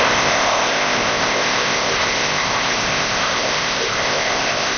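Small waterfall spilling over rocks into a pool: a steady rush of falling water.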